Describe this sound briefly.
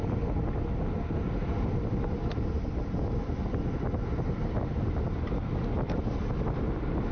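Steady wind noise buffeting the microphone of a camera mounted on a racing bicycle moving at speed.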